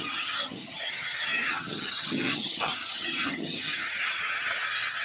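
Vegetables being stirred in a metal pan, the utensil scraping and clinking against the pan in irregular strokes, over a steady frying sizzle.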